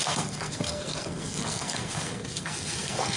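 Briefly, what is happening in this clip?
Cardboard and plastic wrap rustling and crinkling as a small box is opened by hand and its bubble-wrapped contents worked loose, with scattered sharp clicks.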